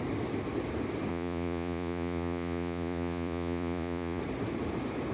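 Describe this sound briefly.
Rushing white water of a rocky stream cascading over boulders, a steady even rush.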